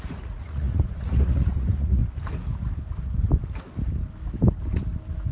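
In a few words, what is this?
wind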